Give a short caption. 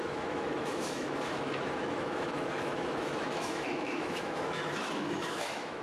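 Sheet-metal roll-forming machines running, their open gears and rollers giving a continuous metallic clatter and rattle as steel strip is rolled into a curved mudguard.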